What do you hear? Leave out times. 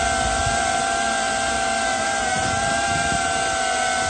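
A DJI Air 3 quadcopter hovering.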